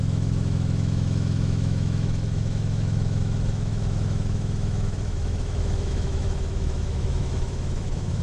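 Harley-Davidson Ultra Classic Limited's V-twin engine running steadily on the road at cruising speed, with wind and road noise on the helmet microphone. The engine note changes about four and a half seconds in and returns near the end.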